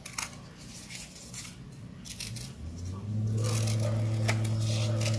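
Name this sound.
scissors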